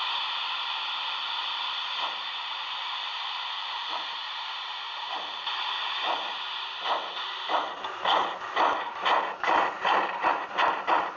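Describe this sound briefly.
Sound module of a model BR 80 steam tank locomotive.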